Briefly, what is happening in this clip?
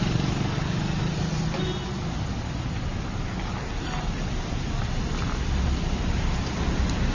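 Road traffic noise.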